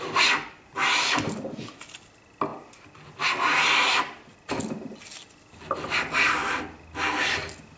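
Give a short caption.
Wooden hand plane planing the edge of a hardwood board: a series of push strokes, each a short hissing swish as a shaving comes off.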